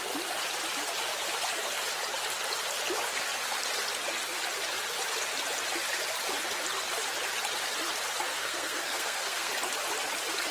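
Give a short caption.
Steady sound of flowing water, like a stream: an even rush that does not change.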